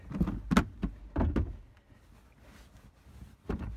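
Rear bench seat cushion and seat lid of a small travel trailer being lifted: a few thumps and knocks in the first second and a half, then another knock near the end.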